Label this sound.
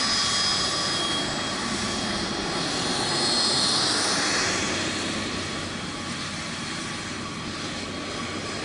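jet engine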